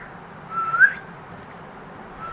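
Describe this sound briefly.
Alexandrine parakeet whistling.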